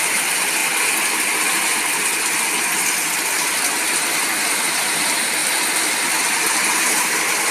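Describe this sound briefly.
Heavy monsoon rain falling steadily as an even rushing hiss, with water pouring off the roof edge.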